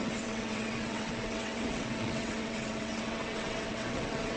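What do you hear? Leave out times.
Steady drone of industrial machinery running, a constant hum with an even hiss over it, from a hydraulic cardboard baler line. The hum swells and fades a little but never stops.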